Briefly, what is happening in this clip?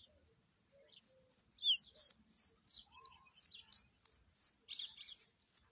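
Familiar chat nestlings begging.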